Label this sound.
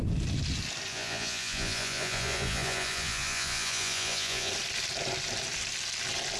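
frying fish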